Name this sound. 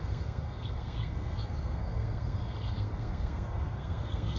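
chirping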